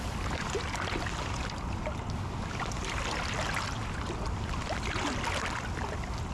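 Steady rush of creek water, heaviest in the low end, with scattered faint clicks and ticks.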